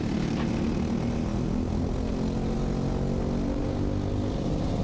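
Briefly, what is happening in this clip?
Briggs & Stratton LO206 single-cylinder four-stroke kart engine running at race pace, heard on board, its pitch rising and falling with the straights and corners.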